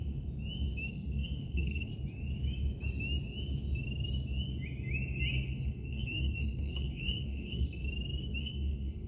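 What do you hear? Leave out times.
Wild birds calling continuously in woodland, a dense run of short, high, rising chirps with no pause, over a low steady rumble.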